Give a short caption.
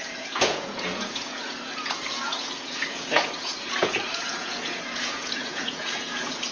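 Kitchen faucet running a steady stream into a stainless steel sink while raw steaks are rinsed by hand under it, with a few short louder splashes as the meat is handled.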